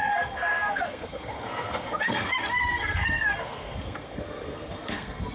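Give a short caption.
Gamefowl rooster crowing.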